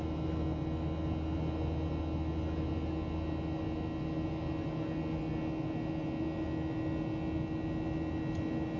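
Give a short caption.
Steady cabin drone of a Boeing 737-800 in flight, heard from a passenger seat: its CFM56 jet engines and rushing air, with a constant hum and several held tones.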